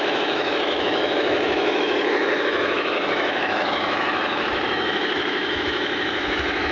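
HO scale model train running along its track, heard from on board: a steady, loud whir of the small electric motor and wheels on the rails.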